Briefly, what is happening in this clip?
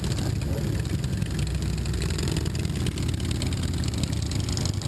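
Motorcycle engines running at road speed in a group, a steady low-pitched sound whose pitch drifts up and down a little as the bikes change speed.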